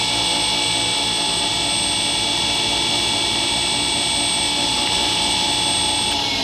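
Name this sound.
grinder motor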